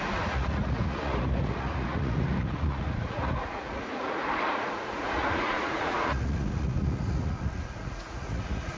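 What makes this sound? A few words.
jet airliner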